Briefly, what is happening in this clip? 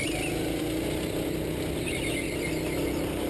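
Go-kart engine running, heard from on board.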